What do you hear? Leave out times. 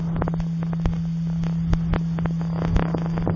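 A steady low drone tone with irregular crackles and clicks scattered through it.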